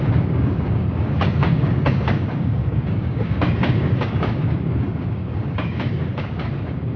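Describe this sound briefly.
Train rolling on rails.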